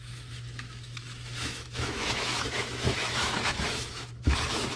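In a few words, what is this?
paper filler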